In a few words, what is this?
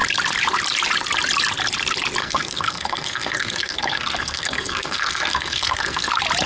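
stream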